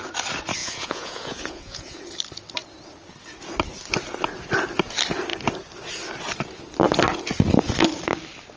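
Small hand spade digging into dry, loose soil: repeated crunching and scraping as the blade cuts in and levers earth and potatoes loose, with the loudest run of scrapes near the end.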